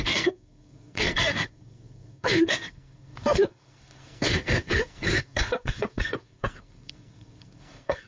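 A woman crying: a run of short, gasping sobs and catching breaths, coming faster in the middle and thinning out to a last sob near the end.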